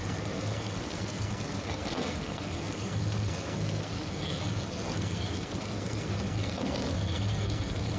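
Cut eggplant pieces dropped by hand into a pot of wet tomato-potato curry, landing with a soft thud about two seconds in and again near the end, over a steady low hum.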